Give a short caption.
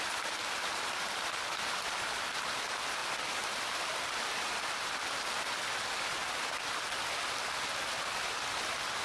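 Light rain falling on Monstera deliciosa leaves: a steady, even hiss of fine drops, flecked with tiny ticks.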